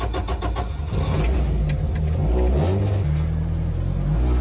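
Turbocharged Toyota 3S-GE BEAMS four-cylinder in an AE86, just started and running, pulsing unevenly at first, then settling as the revs rise and fall a couple of times.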